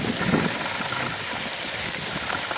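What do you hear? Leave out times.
Bicycle riding over a rough grassy towpath: the frame and mounted camera rattle and knock over bumps.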